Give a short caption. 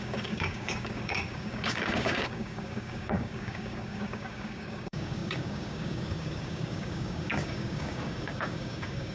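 Kitchen food-prep handling sounds: a plastic food container opened and frozen vegetables handled, giving a quick run of sharp clicks and knocks with rustling between them.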